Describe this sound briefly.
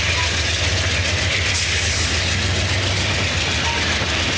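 Amtrak Superliner bilevel passenger cars rolling past, their steel wheels clacking over the rail joints.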